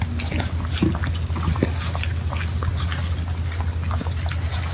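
Basset hound puppies eating soft, water-moistened puppy-food mush from a dish: many small wet chewing, smacking and lapping clicks, over a steady low hum.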